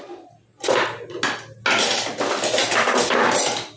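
A paper packet crinkling as it is handled and opened: a brief crinkle about a second in, then a longer stretch of crinkling from about two seconds until near the end.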